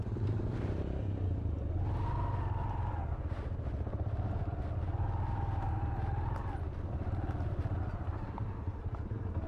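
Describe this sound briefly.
Yamaha YBR 125G motorcycle's 125 cc single-cylinder four-stroke engine running steadily as the bike is ridden along a rough dirt trail.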